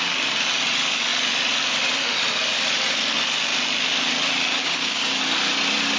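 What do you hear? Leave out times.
Stock garden tractor's engine running hard at a steady speed under full load while pulling a weight-transfer sled across a dirt track.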